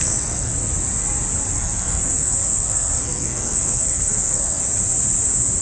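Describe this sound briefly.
Cicadas buzzing steadily in a high-pitched summer chorus over an even low rumble.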